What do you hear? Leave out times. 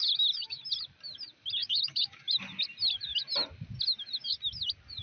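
A flock of young domestic chicks peeping continuously.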